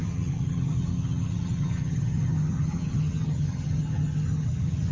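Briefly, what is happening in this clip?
Heavy diesel engine of forestry equipment running steadily, a low even drone with no clear knocks or cutting.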